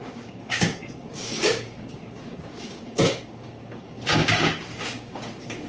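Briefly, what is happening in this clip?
A handful of short, scattered gagging and groaning sounds from people chewing something they find disgusting.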